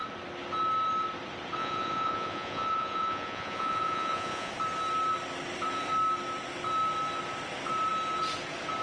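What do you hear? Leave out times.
Tractor-trailer reversing into a loading bay.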